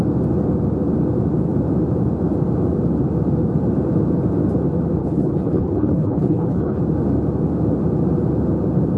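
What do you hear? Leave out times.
Airbus A321-211 passenger cabin noise: a steady, loud drone of engines and airflow heard from inside the cabin, deep and dull with little treble, unchanging throughout.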